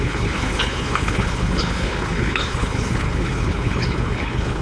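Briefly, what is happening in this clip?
Diesel engines of a tipping dump truck and a bulldozer running steadily, with scattered sharp clinks and knocks.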